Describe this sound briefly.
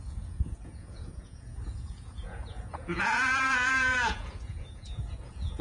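Sheep bleating.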